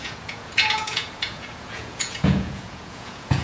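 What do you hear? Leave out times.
Irregular light clicks and clinks of small steel bolts, nuts and washers being handled and set down on a concrete floor, mixed with knocks from handling the trike frame and its cables.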